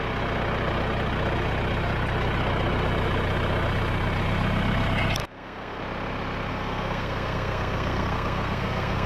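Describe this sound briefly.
John Deere front-loader tractor's diesel engine running steadily, its loader holding up the sagging middle of a beam.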